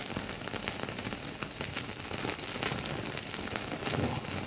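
Thin slices of beef sizzling on a wire grill over a small charcoal brazier: a steady hiss with many sharp crackles as the meat sears over open flames.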